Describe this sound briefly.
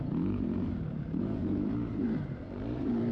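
Dirt bike engine, heard close from the bike itself, revving up and down again and again as the throttle is opened and closed through the trail's turns.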